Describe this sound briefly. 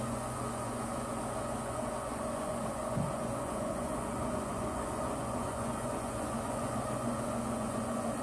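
Maxis automatic carpet washing machine running, its rotating brush discs scrubbing a wet carpet: a steady machine hum with a hiss over it.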